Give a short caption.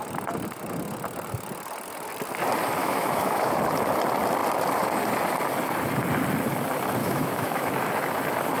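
Mountain bike rolling, heard from a helmet camera.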